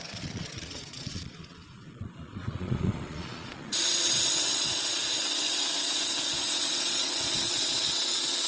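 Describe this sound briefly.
Handheld electric stone cutter running and cutting into a stone slab, a steady high whine.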